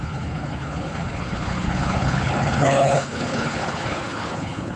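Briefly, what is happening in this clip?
Peterbilt 389 dump truck's diesel engine pulling past, its pitch rising as it accelerates.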